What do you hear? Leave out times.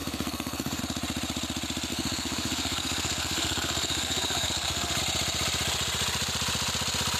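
Yamaha Warrior 350 ATV's 348 cc four-stroke single-cylinder engine idling steadily through an FMF Megamax 2 spark arrestor exhaust.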